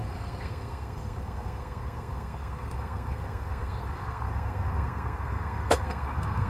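Wood fire burning in a small stainless stick stove, a steady low hiss with a few faint crackles. About five and a half seconds in, a single sharp clink as a metal coffee pot is set down on a stone slab.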